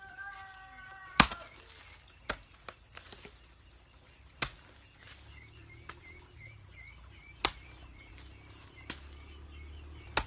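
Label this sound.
hoe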